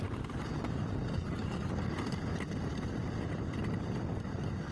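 A vehicle driving, a steady loud low rumble of engine and road noise without a clear engine note.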